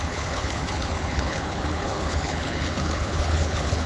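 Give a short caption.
Steady hiss with a low hum underneath and no distinct events: background room noise.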